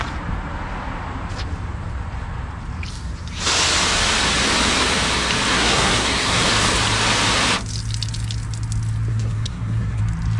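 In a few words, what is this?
water spray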